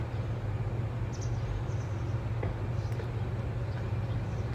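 Outdoor ambience: a steady low hum with a few faint high chirps, and a single light tick about two and a half seconds in.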